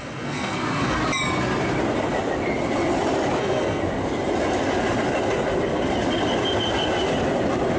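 Metra commuter train passing close at speed: the diesel locomotive goes by first, then the stainless-steel bilevel coaches rush past with steady rolling noise and wheels clattering over the rail joints. A sharp click sounds early on, and a brief high wheel squeal comes about two-thirds of the way through.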